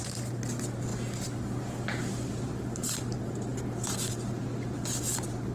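Baseball trading cards being slid one by one off a handheld stack, each giving a faint soft swish, about one a second.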